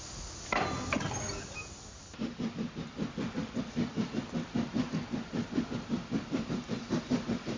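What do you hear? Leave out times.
Austerity saddle tank steam locomotive working a train.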